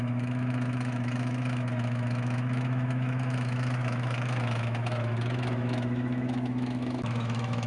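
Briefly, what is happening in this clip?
Bradley fighting vehicle's V8 diesel engine running steadily as the vehicle drives, a constant deep hum.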